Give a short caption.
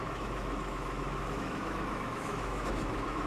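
Ford 550 backhoe's diesel engine running steadily while its loader bucket tears into a corrugated-metal and wood roof.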